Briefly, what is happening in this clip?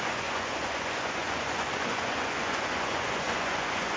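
Steady rain falling, pattering on an umbrella held overhead.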